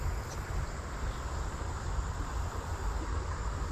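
Steady outdoor background: low wind rumble on the microphone under a faint, continuous insect trill.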